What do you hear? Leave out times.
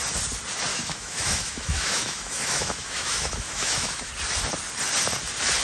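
Footsteps of a person walking through tall pasture grass.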